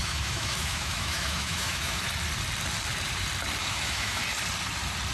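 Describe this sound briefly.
Chicken drumsticks frying in oil in a non-stick skillet, sizzling steadily with fine crackles.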